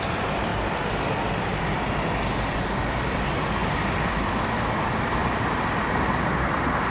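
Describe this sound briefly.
City street traffic: cars driving past a pedestrian crossing, a steady wash of engine and tyre noise that grows slightly louder.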